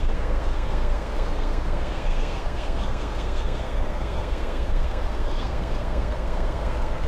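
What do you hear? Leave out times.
Birds chirping and calling over a quiet mountain ambience.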